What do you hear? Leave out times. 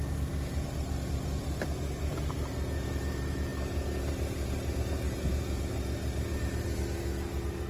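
Mercedes-Benz engine idling steadily. It runs smoothly after a fuel injector replacement: the cylinder 3 misfire that made it shake is gone.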